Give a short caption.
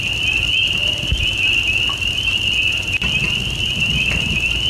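A dense chorus of spring peepers peeping, a steady high shrill trill, over a low rumble.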